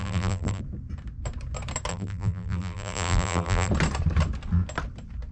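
Rapid clicking and rattling of an Arrma Infraction V2 RC car's chassis, suspension and wheels as it is handled and turned over on a workbench, with a louder stretch of scraping and rustling about halfway through.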